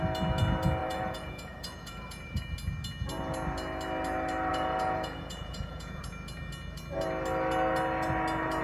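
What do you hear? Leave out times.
Nathan K5HLB five-chime air horn on CP locomotive 8706 sounding for a grade crossing.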